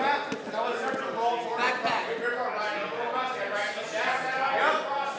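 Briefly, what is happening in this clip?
Several voices talking and calling out over one another, with no one voice clear, from spectators and corners around a grappling match.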